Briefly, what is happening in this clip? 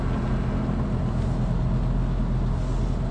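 Steady low mechanical drone of machinery running, with a few faint clicks from parts being handled.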